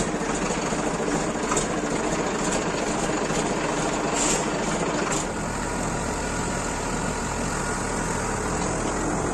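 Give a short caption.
Old Sisu truck's diesel engine idling steadily.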